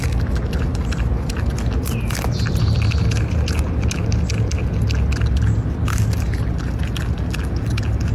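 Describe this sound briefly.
Groundhog biting kernels off an ear of corn: a close, continuous run of crunchy bites and chewing clicks.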